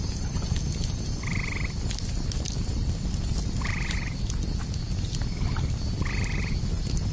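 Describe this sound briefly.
Campfire crackling over a low rumble.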